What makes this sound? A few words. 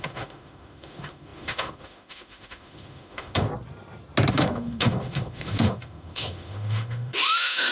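router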